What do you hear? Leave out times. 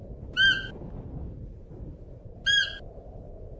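Siberian musk deer calling.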